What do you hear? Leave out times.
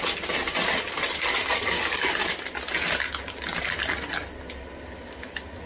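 Plastic instant-noodle packets being crinkled and torn open, and the noodle blocks laid into a pot of water, in irregular bursts of rustling and light clicks with quieter pauses between.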